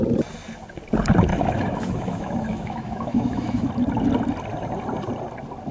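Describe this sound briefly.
Scuba divers' exhaled regulator bubbles gurgling, heard muffled through an underwater camera housing, in bursts with short lulls between.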